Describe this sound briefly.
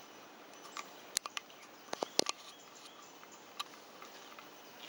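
Outdoor ambience under a tree canopy: a steady background hiss with faint high chirps, broken by scattered sharp clicks and knocks.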